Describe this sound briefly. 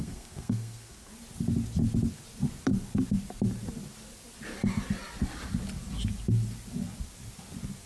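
Irregular low thumps and knocks close to a pulpit microphone: the mic and things on the wooden pulpit being handled.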